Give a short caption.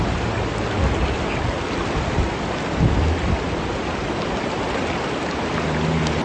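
Shallow river water rushing steadily over a rocky riffle.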